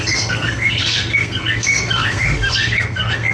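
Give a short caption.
Cockatiel chick begging in the nest box.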